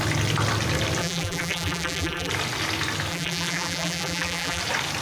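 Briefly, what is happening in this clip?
Samosas deep-frying in oil in a kadhai: a steady sizzle dotted with many fine crackles.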